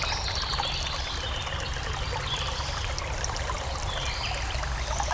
Atkociskes, Lithuania, after the rain
Atkočiškės, Lithuania, 1 July 2017